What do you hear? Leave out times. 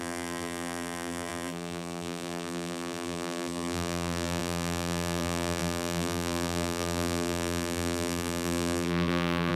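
Jet engines of a C-17 Globemaster III (four Pratt & Whitney F117 turbofans) running on the ground as the aircraft starts to move: a continuous rumble and whine that grows slowly louder.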